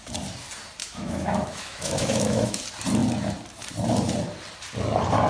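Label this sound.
dog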